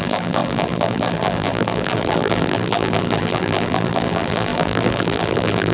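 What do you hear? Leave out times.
A 15-inch gauge steam locomotive pulling away with its train, its exhaust beating quickly and evenly.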